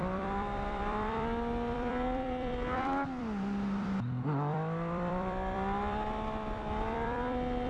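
Yamaha FZ-09's inline three-cylinder engine pulling hard. Its pitch climbs for about three seconds, drops back for a second or so, then climbs steadily again for about four seconds before falling off near the end.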